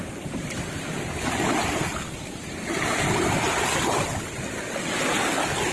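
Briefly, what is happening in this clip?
Small waves washing up a sandy beach, swelling and fading in several surges, with wind buffeting the microphone.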